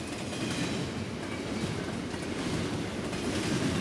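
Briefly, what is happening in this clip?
Intermodal freight train cars rolling past: a steady clickety-clack of wheels over rail joints.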